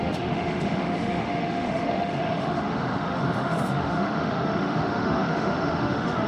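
Busan Metro Line 3 train running steadily through a tunnel: a continuous loud rumble of the train in motion with a steady mid-pitched tone running through it.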